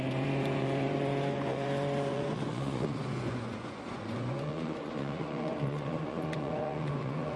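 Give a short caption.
Nissan B13's GA16 1.6-litre four-cylinder engine heard from inside the cabin, driven hard on track.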